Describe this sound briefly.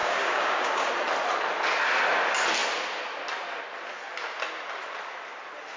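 Ice hockey play in an echoing rink: a steady wash of skate and arena noise with sharp clacks of sticks on the puck scattered through.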